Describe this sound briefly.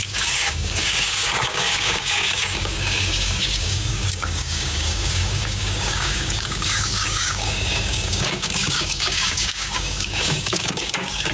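Continuous crackly scraping of frost, over a steady low hum.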